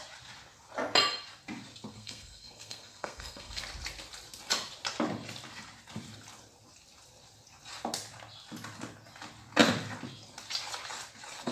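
A spoon stirring a wet bread dough in a bowl, scraping and clinking irregularly against the bowl's sides, with a sharp clank about half a second in and another near the end.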